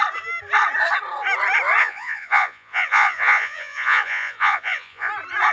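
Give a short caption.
Several harnessed sled dogs yelping, yipping and barking over one another in a dense chorus, the excited clamour of dogs lunging in harness, eager to run.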